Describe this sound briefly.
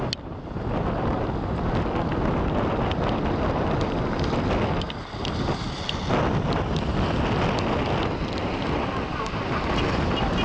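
Wind buffeting a phone microphone in wet, stormy weather: a loud, rough, unbroken rush.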